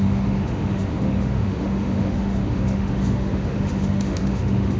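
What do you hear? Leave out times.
A steady low hum, with faint soft clicks of a cat licking paste from a squeeze-tube treat.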